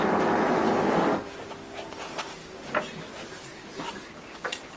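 Paintbrush scrubbing oil paint onto stretched canvas for about a second and a half, then a few light taps and dabs.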